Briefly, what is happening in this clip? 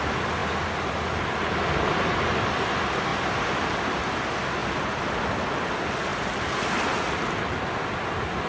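Small waves breaking and washing up a sandy beach.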